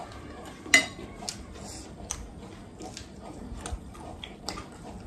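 Eating sounds: scattered light clicks and ticks of metal spoons against glass plates and of chewing a crunchy chatpat snack, the sharpest click about half a second in.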